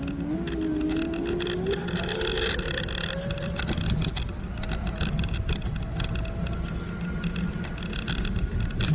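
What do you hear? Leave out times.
Scooter ride over rough city asphalt: a steady low rumble of wind and wheels, with occasional sharp jolts over cracks.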